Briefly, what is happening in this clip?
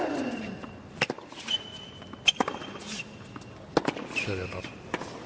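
A tennis rally on a hard court.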